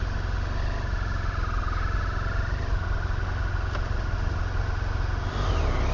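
BMW F800GT's parallel-twin engine running at low revs as the motorcycle rolls slowly through traffic, getting a little louder about five and a half seconds in as it picks up.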